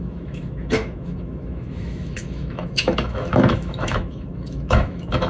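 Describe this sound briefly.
Cooked snow crab leg shells being cracked and pulled apart by gloved hands.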